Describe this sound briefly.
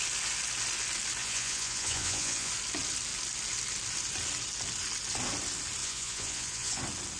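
Beans in tomato sauce sizzling in a frying pan, with the occasional soft scrape of a wooden spatula stirring them.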